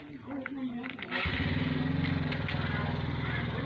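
Small electric motor and gearbox of a toy RC tractor starting suddenly about one and a half seconds in and then running steadily.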